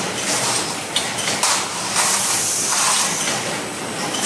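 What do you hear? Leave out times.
Horizontal flow-wrap packaging machine running as it wraps pieces of mochi in film.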